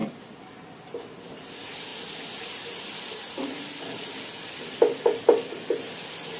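Ginger-garlic paste sizzling in hot oil with frying onions as it is stirred in with a wooden spatula. The sizzle comes up about a second in, and the spatula knocks against the pot four times in quick succession near the end.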